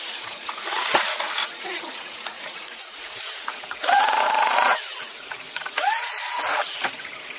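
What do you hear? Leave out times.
Cordless drill-driver backing screws out of the boards of a wooden box trap, running in repeated short bursts with a whine that changes pitch as each burst starts.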